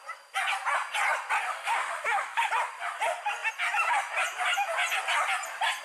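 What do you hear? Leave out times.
A pack of wild boar hunting dogs barking and yelping many at once, in a rapid, overlapping din.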